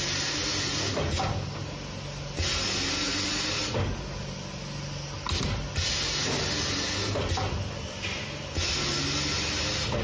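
A small cardboard die-cutting and grooving machine for rigid-box board working through its cycles: about six sharp knocks, several of them followed by a steady hiss lasting a second or so.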